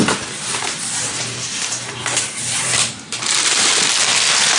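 Plastic air-pillow packing and plastic wrap rustling and crinkling as they are handled and pulled out of a cardboard box: a few light clicks and rustles at first, then much louder crinkling from about three and a half seconds in.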